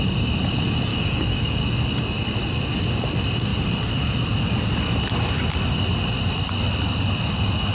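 A steady chorus of night insects trilling in several high tones, over a low steady rumble, with a few faint clicks near the middle.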